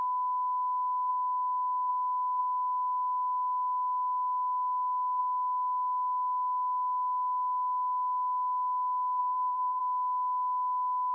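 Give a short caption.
Steady 1 kHz sine-wave test tone: one unbroken pitch that does not change.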